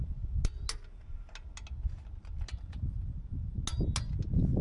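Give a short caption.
Metal hand tools clinking and tapping at irregular intervals, some strikes ringing briefly, over low handling rumble.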